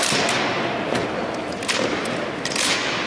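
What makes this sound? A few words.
rifle drill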